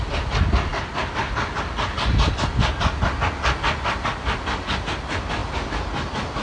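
Exhaust beats of a USATC S160 2-8-0 steam locomotive, No. 5820, working under load: a quick, even rhythm of chuffs with some steam hiss, heard from a distance.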